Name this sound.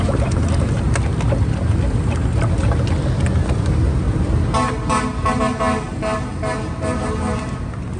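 vehicle horn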